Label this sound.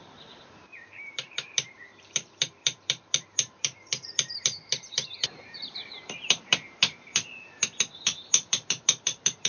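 clicking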